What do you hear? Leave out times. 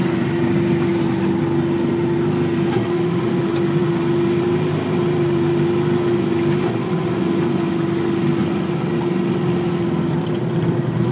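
Outboard motor running at a steady speed, driving a small open boat across a lake, heard from on board as an even hum that holds one pitch.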